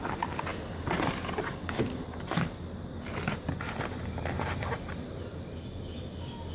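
A cardboard food box being handled and turned over in the hand, with a few sharp clicks and knocks, the loudest about a second and a half and two and a half seconds in.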